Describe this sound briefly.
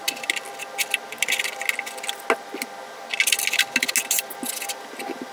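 Handling noises of light 3D-printed plastic wing parts being fitted together and glued: small clicks, taps and rubbing.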